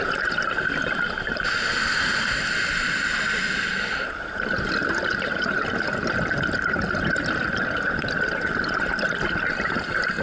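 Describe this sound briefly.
Scuba regulator breathing heard underwater.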